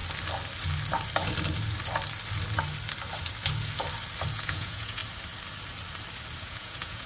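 Chopped ginger and slit green chillies sizzling in sesame oil in a black iron kadai, stirred with a wooden spatula. The spatula scrapes and taps against the pan over and over.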